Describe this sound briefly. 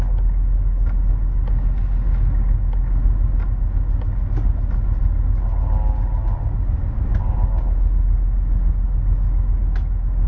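Steady low rumble of the car ferry Strynboen's engine running under way in rough water, with scattered faint clicks.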